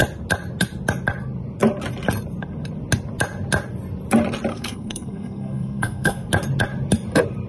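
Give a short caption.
Kitchen knife chopping the tips off snail shells on a wooden cutting board.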